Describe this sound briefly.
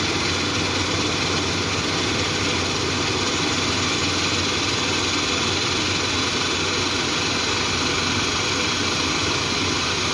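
ATR 42-500's right-hand Pratt & Whitney PW127 turboprop spooling up during engine start.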